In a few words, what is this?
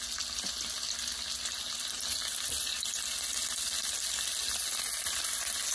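frying sausages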